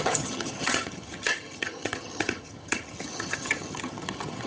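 About ten sharp, irregularly spaced clicks and taps, the loudest about one and a half seconds in.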